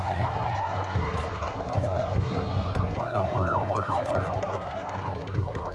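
Several police sirens sounding at once: a rapid yelp that sweeps up and down a few times a second, and a steadier held wail, over a low rumble. They start abruptly.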